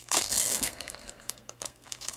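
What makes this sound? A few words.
foil wrapper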